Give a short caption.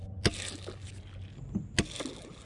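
Electric trolling motor humming on a small fishing boat, with water sloshing and a few sharp knocks on the hull.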